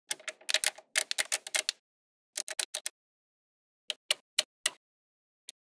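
Small magnetic balls clicking as they snap onto one another. A quick rattle of many clicks comes in the first two seconds, then short groups of single sharp clicks with silence between them.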